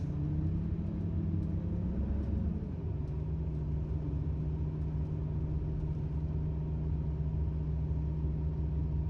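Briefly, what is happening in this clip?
Detroit Diesel Series 50 EGR engine of a 2001 Orion V transit bus, heard from inside the cabin.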